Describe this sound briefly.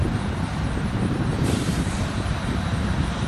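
Wind buffeting the microphone, a loud, gusting low rumble.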